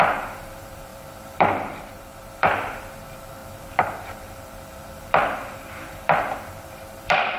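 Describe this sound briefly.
Chef's knife chopping down through a chilled log of potato lefse dough and knocking on the floured cutting board.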